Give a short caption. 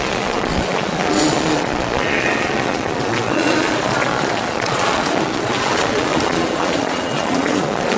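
Indistinct talk of several people walking through a hall, with footsteps and scattered knocks and clicks.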